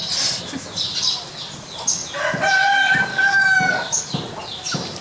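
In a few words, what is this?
rooster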